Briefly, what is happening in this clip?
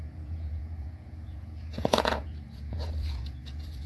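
Magic: The Gathering cards being handled.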